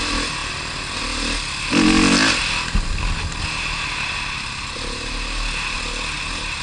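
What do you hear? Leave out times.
Husqvarna dirt bike engine running as the bike is ridden along a wet dirt trail, with a low wind rumble on the helmet microphone.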